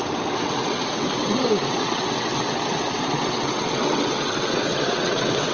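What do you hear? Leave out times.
Steady rushing of a small waterfall, water spilling over rocks into a pool.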